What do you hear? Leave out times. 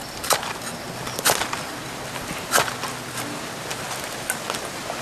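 Knife chopping on a wooden block.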